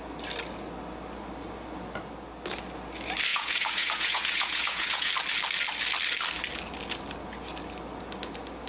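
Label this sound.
cocktail shaker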